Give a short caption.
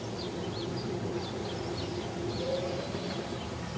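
Small birds chirping repeatedly over the low rumble of a 15-inch-gauge train approaching, which grows slowly louder.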